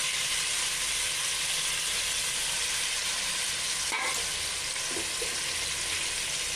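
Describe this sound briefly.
Raw chicken pieces sizzling in hot oil in an aluminium pressure cooker.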